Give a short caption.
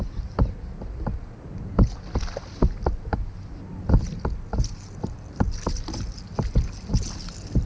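Irregular knocks and clatter against a plastic fishing kayak, with water splashing in bursts, as a small bass is fought alongside and landed.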